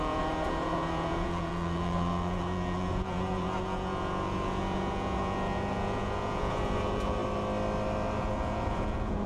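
Fiat Palio race car's four-cylinder engine under hard acceleration, heard from inside the cabin. The revs drop sharply at an upshift right at the start, then climb steadily through the gear. A brief break about three and a half seconds in is followed by a steady pull with slowly rising revs.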